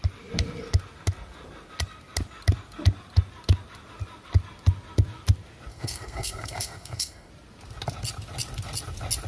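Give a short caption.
Cashew nuts being crushed and ground on a flat stone slab with a hand-held stone roller. A few light clicks as the nuts are tipped onto the stone.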